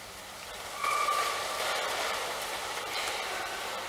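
Soft rustling of paper pages that swells about a second in and slowly fades: the congregation leafing through their Bibles to find the verse just announced.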